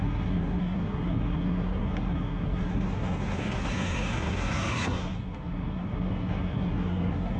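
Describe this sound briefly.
Cordless drill drilling into the plastic roof panels of a tractor cab in three short whirring bursts.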